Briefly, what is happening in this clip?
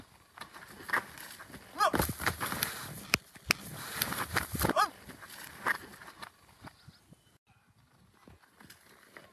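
A mountain unicycle's tyre and frame knocking and scraping as it is ridden and hopped down a rock slab.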